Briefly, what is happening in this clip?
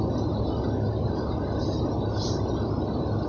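Steady shop background noise: a low hum with an even rushing under it, and a few faint, brief high chirps.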